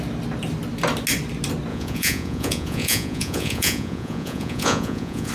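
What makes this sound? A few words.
lighter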